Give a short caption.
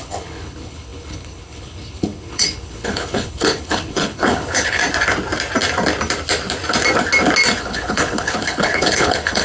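Metal teaspoon clinking and scraping rapidly against a ceramic cup, stirring instant coffee into hot frothed milk.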